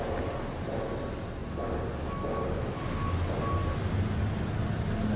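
Steady low mechanical rumble with background noise, like vehicles running, and a short high beep repeated about five times at even intervals through the middle.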